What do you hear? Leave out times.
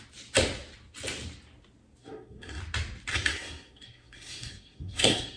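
Knife cutting cauliflower florets into bite-sized pieces on a cutting board: irregular cuts and knocks of the blade against the board.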